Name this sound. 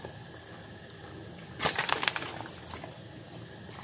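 plastic bag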